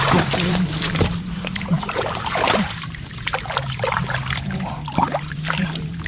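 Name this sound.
water splashing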